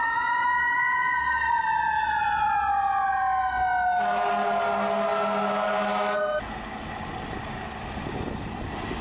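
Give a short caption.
Fire truck sirens wailing, several overlapping rising-and-falling wails.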